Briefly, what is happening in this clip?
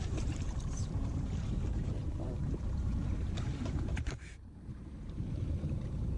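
Wind rumbling on the microphone over the noise of a boat on open water, with a few short sharp clicks.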